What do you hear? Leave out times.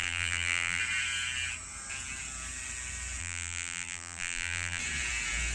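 Small electric rotary tool with a sanding drum grinding rust off the jaw of an old steel open-end wrench: a steady high motor whine.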